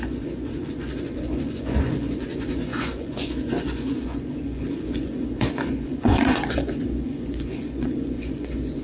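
Spice containers handled and shaken over a stainless steel mixing bowl of seasoned chicken pieces: faint light taps and rattles, a sharp click just under five and a half seconds in, and a short louder clatter of clicks soon after, over a steady low hum.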